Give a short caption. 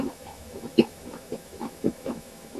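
Close-miked chewing of crisp unripe green mango: a run of sharp, irregular crunches and wet mouth clicks.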